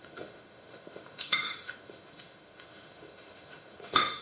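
Metal fork clinking against a ceramic plate twice, about one and a half seconds in and again near the end, each with a short ring, with soft chewing in between.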